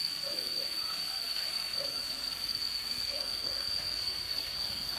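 Chicken wings simmering in Coca-Cola in a frying pan, a steady bubbling sizzle, over a steady high-pitched whine; a few faint short low calls come and go.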